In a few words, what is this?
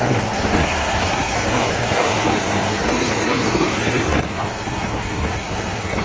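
surf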